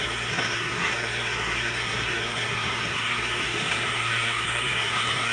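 Heavy diesel engine idling steadily, a low even drone with no change in speed.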